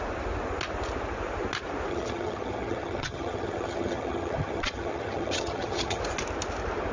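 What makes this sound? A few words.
knife chopping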